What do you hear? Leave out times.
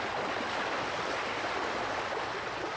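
Waves washing on a shore, mixed with wind noise.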